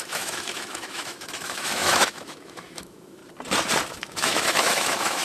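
A knife sawing through the crusty loaf of artisan sourdough bread, a crunchy, crackling noise in strokes that build to the loudest about one and a half seconds in, pause, and then go on again.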